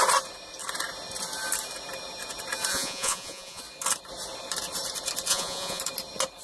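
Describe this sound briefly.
Steel parts and bolts clinking and rubbing on a steel workbench while being set out.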